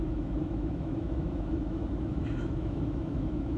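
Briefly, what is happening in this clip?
Steady cabin noise of a Boeing 737-700 in flight on descent, heard from a window seat over the wing: its CFM56-7B turbofan engines and the rushing airflow make an even rumble with a strong low hum, unchanging throughout.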